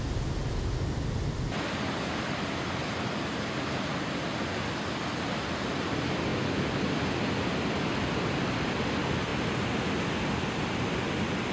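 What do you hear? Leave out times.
Steady rush of flowing water from a creek and its waterfall.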